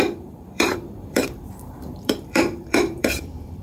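Metal spoon clinking against the side of a bowl while stirring a thick curd pachadi: about seven short, sharp clinks at an uneven pace.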